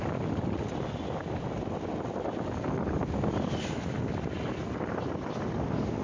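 Steady wind buffeting the microphone on a moving motorcycle, mixed with the rushing noise of the ride.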